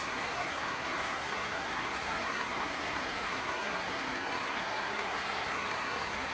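Fire-department tanker truck's diesel engine running as it rolls slowly past, a steady noise, with a short hiss right at the start.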